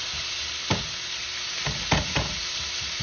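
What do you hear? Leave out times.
Ground pork sizzling steadily in a hot skillet while a silicone spatula stirs and breaks it up.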